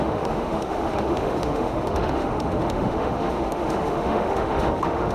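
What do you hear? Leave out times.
Steady wind rush on the microphone of a camera moving along a road, mixed with road noise.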